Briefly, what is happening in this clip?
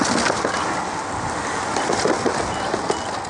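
A group of road cyclists riding past on a climb: a steady rush of outdoor noise.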